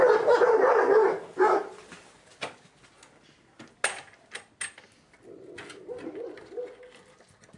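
A Moscow Watchdog puppy, caught at a wooden fence, cries out loudly for about two seconds, then whines more quietly near the end. A few sharp knocks come in between.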